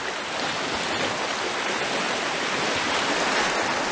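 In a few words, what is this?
waves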